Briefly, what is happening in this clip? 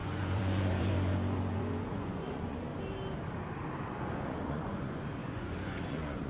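Street traffic noise: vehicle engines running in steady road din.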